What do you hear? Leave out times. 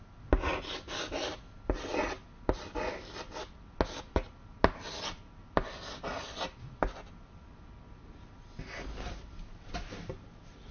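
Chalk writing on a small green chalkboard close to the microphone: short scratchy strokes in quick irregular runs.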